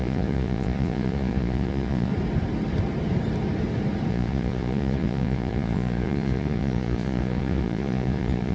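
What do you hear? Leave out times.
Steady airliner cabin noise, engines and rushing air heard from inside the cabin as the plane descends on approach to landing.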